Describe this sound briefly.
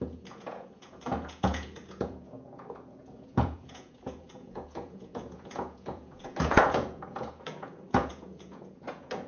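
Foosball table in play: the ball and the steel rods clack and knock against the plastic figures, walls and rod bumpers in irregular sharp knocks.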